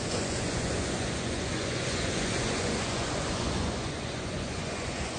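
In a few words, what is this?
rushing noise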